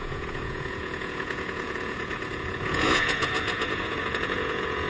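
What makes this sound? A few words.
motorcycle engine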